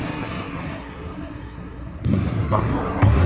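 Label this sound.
basketball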